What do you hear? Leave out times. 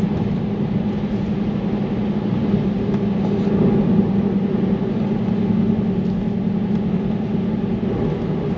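Steady road and tyre noise inside a moving car's cabin, a constant low drone.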